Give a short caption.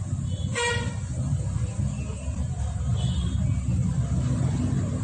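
Steady low rumble of motor traffic.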